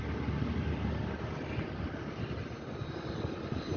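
Wind and road noise from riding a motor scooter in traffic: a dense low rumble that flutters rapidly on the microphone.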